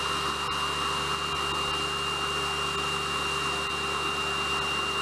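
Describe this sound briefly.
Electric pressure washer running steadily with a thin high whine, its water jet hissing as it rinses degreaser off a stripped motorcycle frame.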